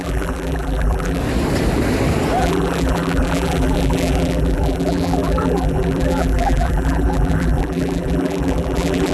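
Ocean surf breaking and washing up the beach on a rising tide, a steady rushing noise with low rumble, with wind buffeting the microphone. Faint distant voices are in the background.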